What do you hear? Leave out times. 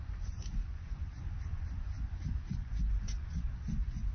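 Knife blade shaving curls off a stick of kindling.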